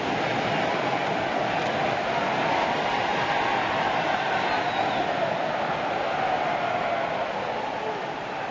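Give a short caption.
Boxing arena crowd: a steady hubbub of many voices blending into a continuous din.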